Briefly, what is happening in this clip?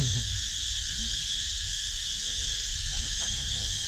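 A chorus of cicadas singing in the trees: a steady, high-pitched drone that does not let up, over a low rumble.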